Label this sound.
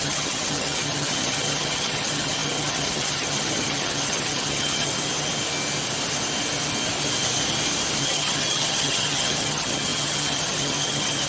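hair clippers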